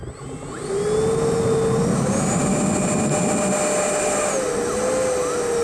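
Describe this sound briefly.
Electric motor of an RC model plane, heard from its onboard camera.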